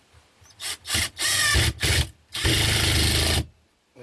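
Cordless drill driving screws through a metal outlet box into a wooden wall stud: a few short bursts, then two longer runs, the last about a second long and stopping abruptly.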